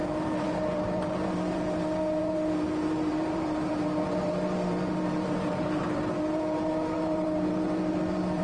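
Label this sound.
winch motor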